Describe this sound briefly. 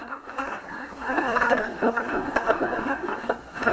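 Empty drink cans and bottles clattering and clinking against each other as they are handled and tipped out of a plastic bag into a bin, a dense run of rattles with a few short ringing clinks.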